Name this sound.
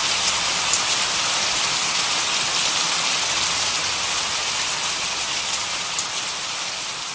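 rain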